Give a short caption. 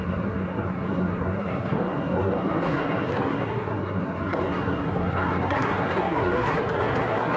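Diesel engines of two Cat high-reach demolition excavators running steadily under load.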